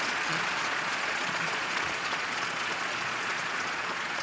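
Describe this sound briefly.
A large arena crowd applauding steadily.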